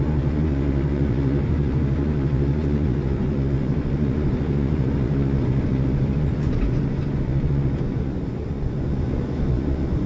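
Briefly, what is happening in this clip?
Semi truck's diesel engine running steadily at highway cruise.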